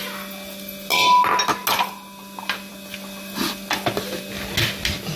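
Steel bowls and a steel grinder jar clink and knock as dry-roasted chillies and seeds are tipped in, with one sharp knock about half a second in. Near the end an electric grinder switches on and runs steadily, powdering the roasted spices.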